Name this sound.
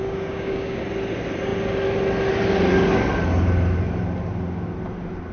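vehicle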